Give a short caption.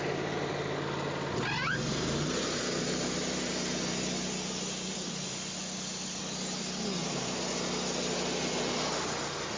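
Wood-Mizer LT40 sawmill engine idling.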